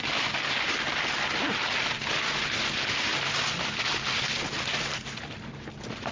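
Tissue paper crinkling and rustling as it is pulled out of a gift box, dense for about five seconds, then quieter with two sharp clicks near the end.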